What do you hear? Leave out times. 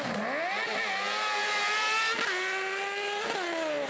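Rally car engines revving hard on a gravel stage, the pitch climbing and dropping again and again with throttle and gear changes, with tyres sliding on the loose surface.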